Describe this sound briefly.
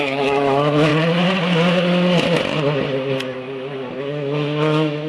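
Ford Fiesta Rally2 car's turbocharged four-cylinder engine at full throttle through a corner, the revs rising and dropping with quick gear changes, loudest as it passes.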